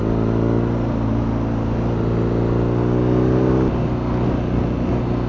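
BMW R nineT Scrambler's 1170 cc boxer twin engine running under way at a steady cruise. Its note creeps slowly upward, then drops a step about three and a half seconds in, over a steady rush of wind and road noise.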